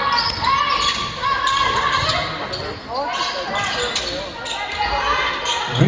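Live basketball play on a hardwood court: the ball bouncing and sneakers squeaking in many short high chirps, with players' voices calling out, all echoing in a large sports hall.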